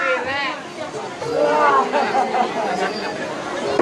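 Voices talking and calling out over crowd chatter.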